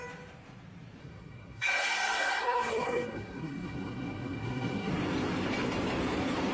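Diesel locomotive sounding its horn: the end of one blast at the start, then a second blast of a little over a second about one and a half seconds in. After that comes the growing rumble and wheel clatter of the locomotive and its coaches passing at close range.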